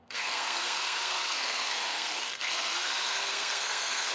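Rockwell 4150J1 3/8-inch corded electric drill running with no load, switched between forward and reverse: it starts with a rising whine a quarter second in, cuts out briefly about halfway, and spins up again with another rising whine.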